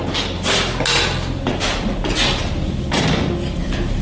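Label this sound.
knocking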